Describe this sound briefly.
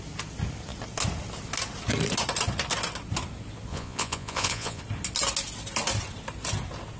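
Irregular light clicks and taps from wires and small plastic lampholder parts being handled against a sheet-metal fluorescent light fixture housing.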